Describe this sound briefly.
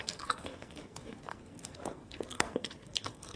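Close-up eating sounds: crispy fried chicken samosa pastry being bitten and chewed, with wet mouth clicks throughout.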